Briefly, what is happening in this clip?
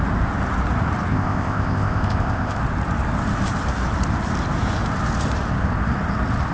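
Steady low outdoor background rumble with a few faint ticks.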